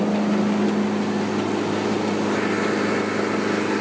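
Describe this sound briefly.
Dynamic CH465 wood chipper running steadily with its infeed empty: an even engine hum with a strong low tone and no chipping.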